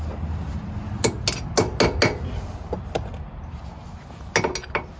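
Sharp metallic clinks of an Allen wrench on the rear differential's fill plug and housing: a quick run of about five, some four a second, a little over a second in, then a few scattered single clinks.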